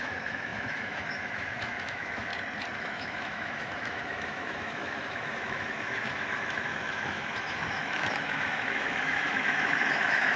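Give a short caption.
A model Class 37 diesel locomotive hauling open goods wagons on a model railway.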